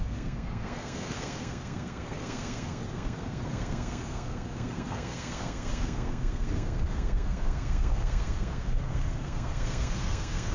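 Wind buffeting the microphone over the rush and slap of choppy water around a moving boat, with a faint steady hum through the first half.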